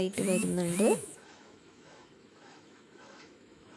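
Melting sugar bubbling in a pan as it caramelises over high flame: a faint, steady sizzle once a short stretch of talk ends about a second in.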